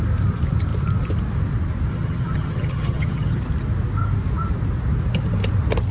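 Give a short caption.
Outdoor field ambience: a steady low rumble with scattered small crackles and snaps of dry brush as herbs are picked by hand from a thorny bush.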